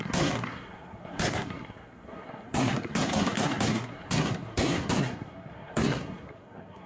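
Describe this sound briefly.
A heap of cohetes (firecrackers) exploding on the ground. About fifteen loud, sharp bangs go off at irregular intervals, some in quick clusters.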